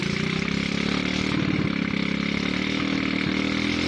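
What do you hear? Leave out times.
Small Loncin gasoline engine, freshly fitted with a new carburetor, revving up from idle as its throttle line is pulled.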